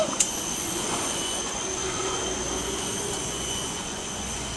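Rainforest insects droning in several steady high tones over a low rumble, with a few brief knocks.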